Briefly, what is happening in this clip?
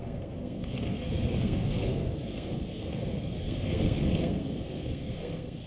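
Wind rushing over a helmet-mounted camera's microphone while riding a bike around a track, mixed with the rumble of tyres rolling on pavement, swelling and fading in waves with speed.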